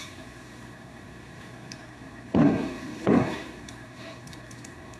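Two sharp knocks of kitchenware, about two-thirds of a second apart, while a sticky coconut mixture is scraped from a bowl into a glass baking dish with a silicone spatula and spread out; a softer click comes at the start.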